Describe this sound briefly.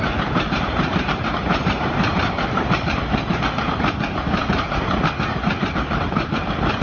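Long timber train of loaded log wagons rolling past, its wheels clattering over the rails.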